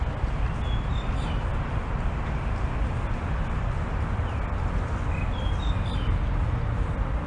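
Birds chirping in short high clusters, about half a second in, again around five and a half seconds in and near the end, over a steady low rumble.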